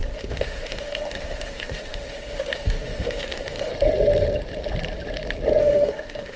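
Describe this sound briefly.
Water recorded underwater: irregular bubbling and sloshing with low rumbles, its character shifting abruptly a couple of times.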